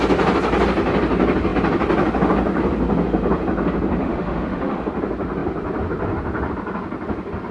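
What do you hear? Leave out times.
A steam-hauled train passing by.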